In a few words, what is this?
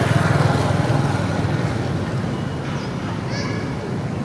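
outdoor ambience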